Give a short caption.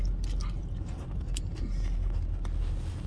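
A child chewing sour candy with his mouth closed, with a few sharp clicks, over the steady low rumble of a car's cabin.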